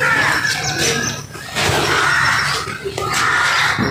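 Birds calling, three spells of harsh calls under a second long.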